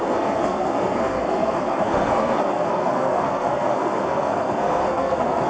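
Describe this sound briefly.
Steady, loud rushing noise inside a freighter aircraft's cargo deck in flight, an even roar of engines and airflow through the airframe with small swells in level.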